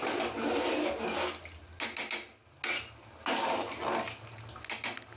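Metal ladle stirring thick khichuri in a metal pot: scraping against the pot for about two seconds, then several short clinks and scrapes with brief pauses between.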